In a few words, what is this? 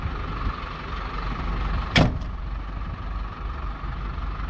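truck engine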